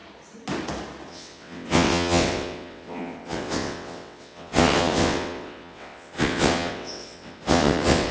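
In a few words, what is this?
boxing pads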